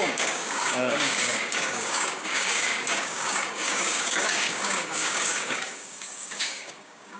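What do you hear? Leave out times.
Old letterpress printing press running.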